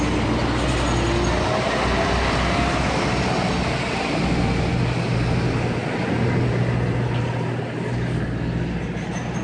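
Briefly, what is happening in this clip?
Volvo articulated lorry's diesel engine running steadily as the lorry moves slowly past and away.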